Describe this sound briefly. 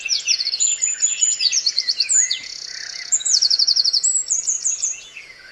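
Songbirds singing.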